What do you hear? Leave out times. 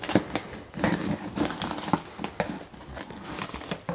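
Packing tape on a cardboard box being slit with a pocket knife and pulled away, and the cardboard flaps being pried open, giving a string of irregular sharp rasps, crackles and scrapes.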